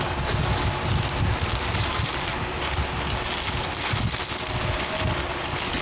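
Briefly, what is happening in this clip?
Handling noise from a metal microphone and its chrome tripod stand being screwed together by hand.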